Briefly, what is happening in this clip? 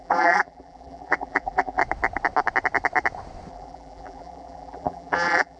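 A hunter's mallard duck call (mouth-blown reed call) quacking loudly: four evenly spaced long quacks.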